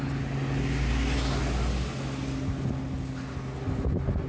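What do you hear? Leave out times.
A motor vehicle passing close by.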